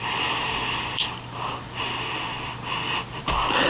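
A man sniffing the open top of a can of lager, a series of soft breaths in through the nose to take in the beer's aroma, with a short sharp click about a second in.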